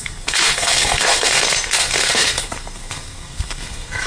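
Foil booster-pack wrapper crinkling and tearing open in the hands, in irregular crackly bursts that ease off into softer rustling as the cards come out.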